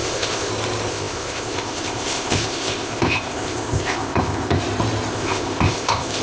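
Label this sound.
frying pan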